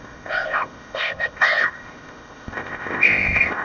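A few meows in the first two seconds, each rising then falling in pitch. About three seconds in there is a click, then a short, steady, high whistle-like tone over a hiss.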